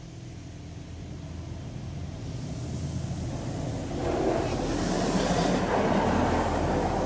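WashWorld Razor touch-free car wash spraying water and colored foam against the car, heard from inside the cabin as a rushing spray over a steady low hum. The spray grows louder and is loudest from about halfway through, as the jets hit the side windows.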